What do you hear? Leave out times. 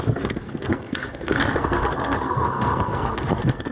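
Mountain bike rattling down a rough dirt trail: irregular clatter and knocks from the chain and bike parts over the bumps, with tyre and wind noise.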